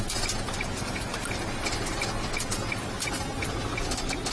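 Cab interior of a Kia truck on the move: a steady low engine and road rumble, with scattered light clicks and ticks throughout.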